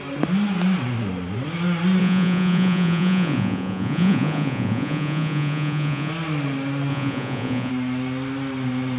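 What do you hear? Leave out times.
Chainsaw engine running at high revs.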